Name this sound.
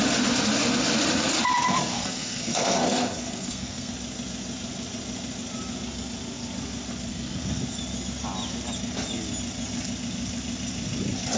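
pickup engine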